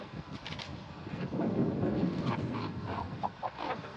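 Chickens clucking as they gather and peck at fresh Swiss chard leaves tossed into their run.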